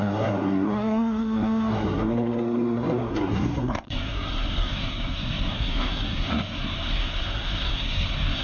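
A dirt bike engine revving up and falling back several times, heard from a helmet camera while riding a motocross track. After a brief break about three and a half seconds in, a dirt bike runs more steadily under rushing wind noise.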